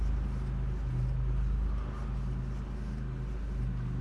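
A loud, steady low hum from a running motor or machine.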